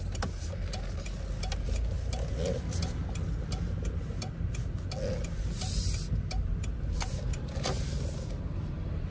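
Car driving, heard from inside the cabin: a steady low engine and road rumble, with a couple of sharp clicks.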